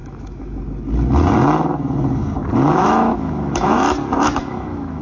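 2024 Ford Mustang GT's 5.0-litre V8 through a Corsa Sport exhaust with an X-pipe, idling and then revving three times on its own, each rev rising and falling in pitch: the key fob's remote-rev feature, set off by pressing unlock then lock.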